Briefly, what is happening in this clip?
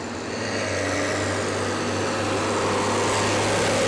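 New Holland T6080 tractors, six-cylinder diesels, towing slurry tankers past on a tarmac road: a steady engine drone with tyre and road noise.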